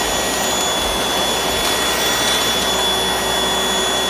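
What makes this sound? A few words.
vacuum cleaner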